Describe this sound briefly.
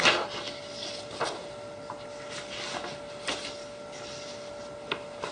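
Sheets of thin, oil-painted office paper rustling and crackling in short irregular bursts as they are handled, picked up and laid down.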